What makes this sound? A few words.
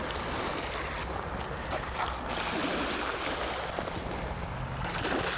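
sea waves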